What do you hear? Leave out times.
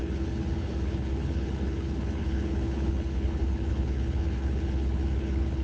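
John Deere 329D compact track loader's diesel engine running at a raised speed.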